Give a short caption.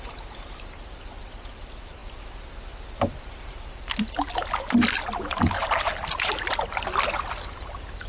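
Canoe paddle strokes on calm creek water.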